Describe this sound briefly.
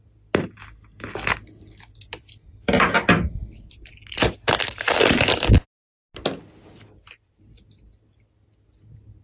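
Soft slime and clay squeezed out of a plastic piping bag and pressed by hand in a glass bowl, giving crackling, sticky squishing sounds in several bursts with quiet gaps.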